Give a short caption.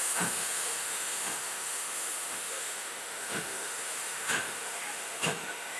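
GWR 'Hall' class two-cylinder 4-6-0 steam locomotive starting away.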